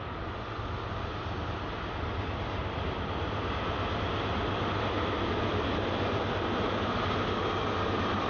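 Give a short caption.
A train passing by on the line.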